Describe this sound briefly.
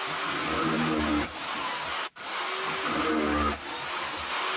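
Electric drill in a wooden drill stand boring a 9.5 mm twist bit through stacked plywood discs.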